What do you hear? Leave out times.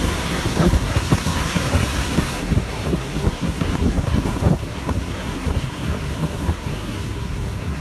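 City bus under way, heard from inside the cabin: the engine running with steady road rumble.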